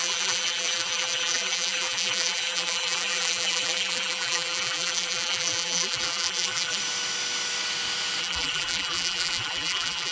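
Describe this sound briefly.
Homemade CNC router's spindle running at speed with a steady high whine as its bit mills pockets into a white sheet, the cutting adding a rough hiss.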